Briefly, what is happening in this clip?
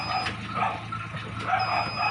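A dog yapping and whining in several short bouts, over the steady hum of the Chery QQ's engine idling.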